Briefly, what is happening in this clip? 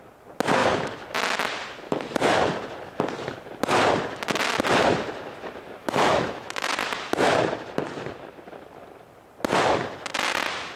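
Consumer fireworks from Vulcan's Soul Crushers assortment firing shot after shot, each breaking in the air with a sharp bang that echoes away.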